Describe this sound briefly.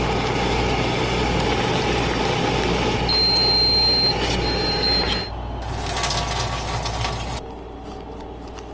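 Rapid clicks and clatter.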